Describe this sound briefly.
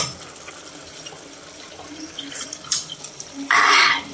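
A couple of light clicks.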